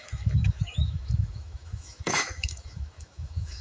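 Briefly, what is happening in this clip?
Sledgehammer striking a large boulder to split it.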